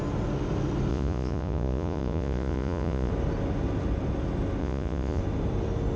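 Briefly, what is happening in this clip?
Wirtgen asphalt milling machine running steadily under load, its diesel engine and cutting drum grinding off asphalt as it moves forward, a continuous loud grinding with steady engine tones.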